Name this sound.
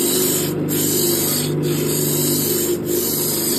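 wood lathe sanding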